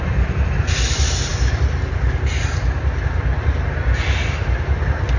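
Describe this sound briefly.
Distant diesel freight locomotive giving a steady low rumble.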